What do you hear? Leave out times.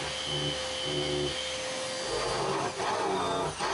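Random orbital sander running in forced-rotation mode with 80-grit paper, stripping a steel car fender to bare metal: a steady motor whine.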